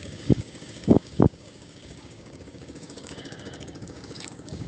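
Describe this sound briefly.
Dull low thumps of wind and handling knocking on a handheld phone microphone, over a steady background rumble.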